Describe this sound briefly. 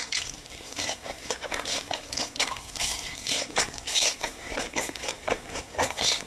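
A person eating: rapid crunching and chewing of food, with several louder crunches scattered through.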